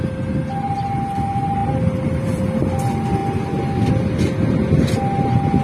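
A level-crossing warning signal sounds a two-tone alarm, a higher and a lower tone taking turns about once a second. Under it runs the rumble and clatter of passenger coaches rolling past on the rails.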